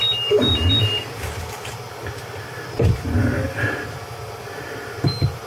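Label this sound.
battery charger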